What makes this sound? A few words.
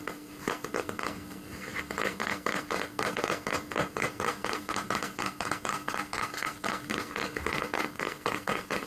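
hairbrush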